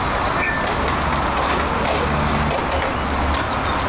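Long knife shaving chicken doner off a vertical spit, with scattered short scrapes and clicks as the blade runs down the meat, over a steady low hum and street noise.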